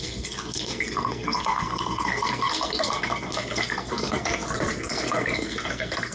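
Coconut water pouring from a carton into a bowl of fruit juice, faint and uneven, starting about half a second in.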